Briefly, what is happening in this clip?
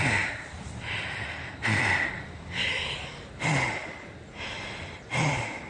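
A trail runner's heavy breathing from exertion on a steep downhill.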